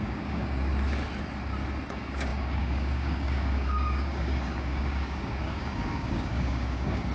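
Diesel lorry engine running at a low, steady rumble, with two sharp clicks about two seconds in.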